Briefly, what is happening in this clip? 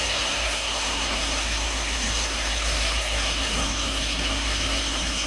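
Rotary car polisher with a foam refining pad running steadily against car paint, a constant motor whine with a steady high tone.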